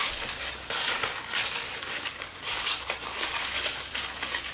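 Plastic packaging crinkling and rustling in the hands as it is handled and opened, in short, irregular scratchy crackles.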